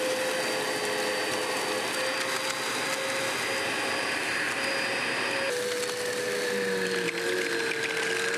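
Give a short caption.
Insignia bagless upright vacuum cleaner running while sucking up sand. Its motor gives a steady whine over the rushing hiss of air and grit.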